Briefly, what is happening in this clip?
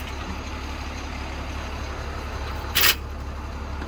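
Tow truck engine idling steadily as a low drone.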